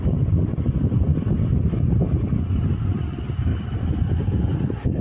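Riding a motorbike: a steady, loud rush of wind on the microphone over the bike's running engine.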